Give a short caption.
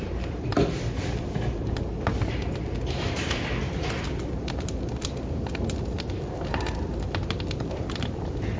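Wood fire crackling: irregular small crackles and a few sharper pops over a steady low hiss.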